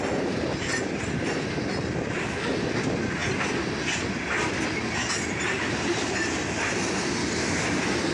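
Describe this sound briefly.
Covered hopper cars of a BNSF grain train rolling past: a steady loud rumble, with the clickety-clack of steel wheels over the rail joints and crossing.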